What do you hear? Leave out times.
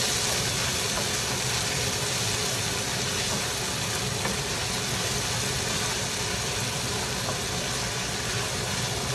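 Chopped tomatoes sizzling in oil in a skillet over a gas flame while being stirred with a wooden spatula.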